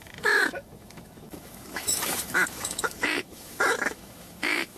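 Duck call blown in a quick series of short quacks, about six in five seconds, calling to an incoming bird.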